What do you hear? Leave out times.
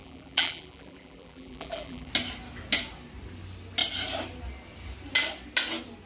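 Metal spatula scraping and clanking against a large aluminium wok as vegetables are stir-sautéed.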